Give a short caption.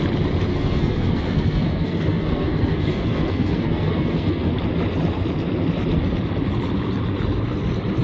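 Water welling up hard from below into a small stone-edged fountain pool, a steady, loud bubbling and splashing.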